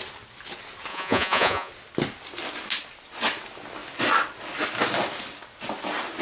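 A caver's scuffing steps on sandstone, with clothing rustle and his breathing, in a narrow cave passage: irregular scrapes and shuffles about once a second, with one sharp click about two and a half seconds in.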